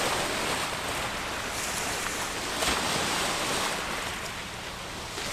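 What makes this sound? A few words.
waves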